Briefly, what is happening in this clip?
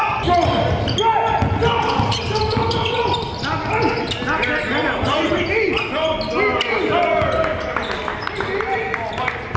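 Basketball players calling out to each other during a scrimmage, with the ball bouncing on the hardwood court in sharp, repeated thuds.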